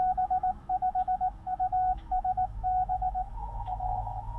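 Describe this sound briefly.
Morse code (CW) coming from an Icom IC-705 transceiver tuned to 14.062 MHz in the 20-metre CW segment. It is a steady single-pitch tone keyed in a run of dits and dahs.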